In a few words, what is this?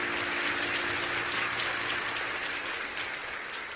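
crowd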